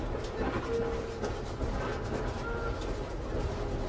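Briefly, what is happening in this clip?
Tatra T3SU tram running along the track, heard from on board: a steady rumble of wheels on rails with scattered clicks and a few short faint tones over it.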